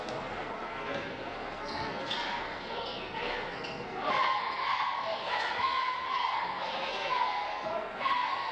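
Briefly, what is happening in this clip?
Basketball being dribbled on a hardwood gym floor during play, with crowd voices echoing around the gym.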